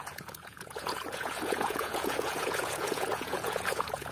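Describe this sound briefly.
Muddy water sloshing and splashing in a tub as a hand scrubs a small toy cement mixer truck under the surface.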